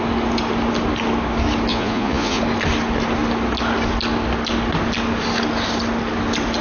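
Eating sounds at close range: chewing and lip smacks, and fingers squishing rice together with soft mashed vegetables on the plates. They come as scattered short clicks and smacks over a faint steady hum.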